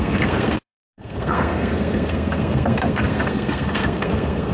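Small Mercury outboard motor running steadily at trolling speed, with wind on the microphone and a few light knocks; the sound drops out completely for a moment about a second in.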